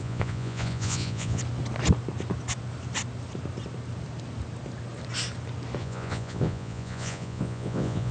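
Shorkie puppies scuffling at play on a shag carpet: scattered, irregular short rustles and clicks, with no barks or yelps, over a steady low hum.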